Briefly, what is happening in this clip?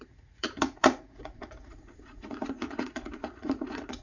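Hand screwdriver backing T10 Torx screws out of a patient monitor's plastic housing: a run of small clicks and ticks.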